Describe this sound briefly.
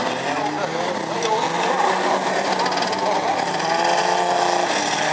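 Several banger race cars' engines running together, a dense mix of notes rising and falling as they rev hard around a dirt oval.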